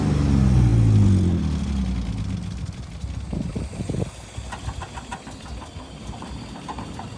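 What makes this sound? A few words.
car engine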